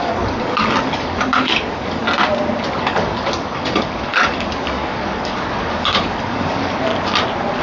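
A collie chewing a raw rabbit, its teeth crunching through bone and meat in irregular sharp crunches, the loudest about one and four seconds in.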